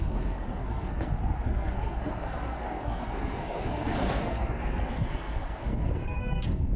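Wind buffeting a phone's microphone: a loud, steady low rumble, with a short click near the end.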